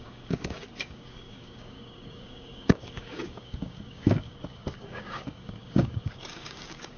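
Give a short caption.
Irregular knocks and taps of sausages and a knife against a white plastic cutting board and plastic tubs as the sausages are cut and handled.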